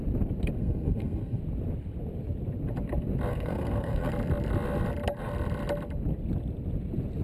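Wind buffeting the microphone and water rushing along the hull of a sailboat under way. From about three and a half seconds in, a steady pitched hum lasts a couple of seconds, and a few light knocks are heard.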